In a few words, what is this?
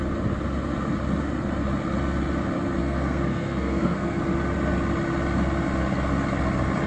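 tractor engine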